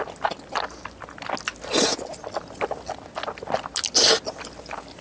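Close-miked eating of jajangmyeon (black bean noodles): wet chewing and smacking throughout, with two slurps of noodles, one about one and a half seconds in and a louder one about four seconds in.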